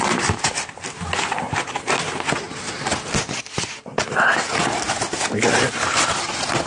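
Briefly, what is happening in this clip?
A cardboard shipping box being opened and handled by hand: irregular scraping, rustling and knocking of the cardboard flaps.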